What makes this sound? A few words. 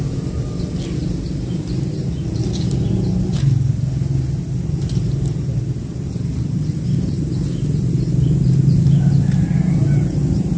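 ambient rumble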